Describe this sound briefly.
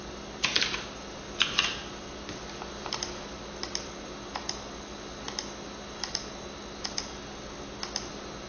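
Computer keyboard keys being pressed.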